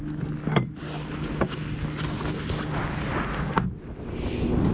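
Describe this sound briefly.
A boat motor running steadily at low speed with a few sharp knocks.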